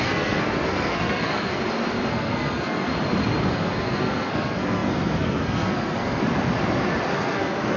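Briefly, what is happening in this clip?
A locomotive-hauled passenger train approaching in the distance: a steady rumble that slowly grows louder over a constant hiss.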